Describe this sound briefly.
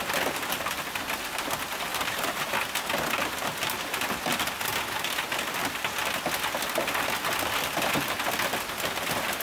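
Steady rain falling, with a dense patter of drops.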